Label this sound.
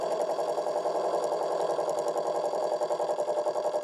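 underwater scooter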